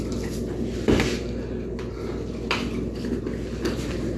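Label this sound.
pepper grinder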